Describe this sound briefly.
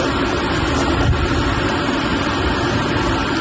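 Steady background hum and hiss with a few faint clicks.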